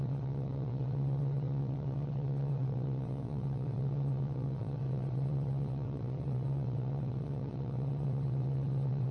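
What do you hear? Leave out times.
Cabin drone of a Fairchild Swearingen Metroliner in flight: its two Garrett TPE331 turboprop engines and propellers run steadily, giving a strong low hum with fainter higher overtones over a rushing noise.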